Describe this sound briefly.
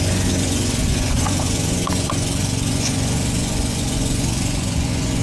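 Lawn mower engine running steadily, a constant hum throughout.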